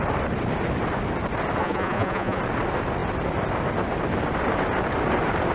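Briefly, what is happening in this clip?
Steady rush of riding wind over the microphone of a camera mounted on a moving sport motorcycle.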